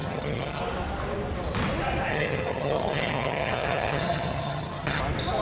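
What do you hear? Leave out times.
Basketball game on a hardwood court in a large gym: the ball bounces repeatedly on the floor, sneakers squeak in short high chirps, and players' voices call out, all echoing in the hall.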